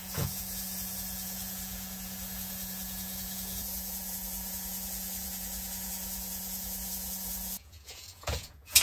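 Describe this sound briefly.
Wood lathe motor running with a steady hum.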